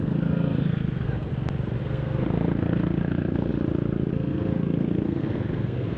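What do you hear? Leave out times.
Motorcycle engine running while the bike rides slowly among other motorcycles, its note rising and falling with the throttle.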